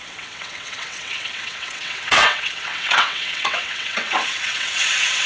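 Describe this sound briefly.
Pork ribs in tomato and onion sizzling in a frying pan, the sizzle growing louder as the pan is uncovered.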